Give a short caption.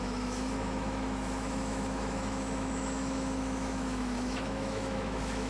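Case 580L backhoe's turbocharged four-cylinder Cummins-built diesel engine running steadily while the backhoe digs.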